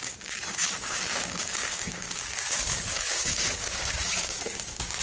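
Clear plastic wrapping and a foil meal pouch crinkling as hands handle them and pull them apart, with many small irregular crackles.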